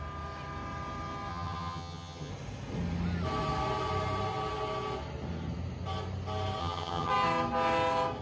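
Semi trucks sounding multi-chime air horns of the train-horn type as they pass. There are several long chord blasts, the loudest two short ones near the end, over the low rumble of diesel engines.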